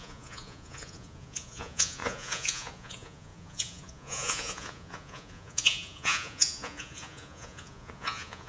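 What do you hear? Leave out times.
A person chewing and eating black bean noodles, with short, wet mouth noises coming irregularly throughout.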